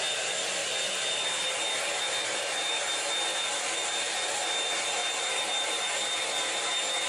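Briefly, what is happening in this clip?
Revlon One-Step hair dryer and volumizer brush blowing steadily, a loud rush of air with a high motor whine.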